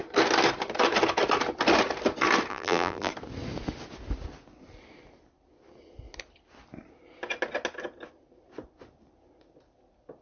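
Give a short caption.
Rummaging through a wooden box of tools and small parts.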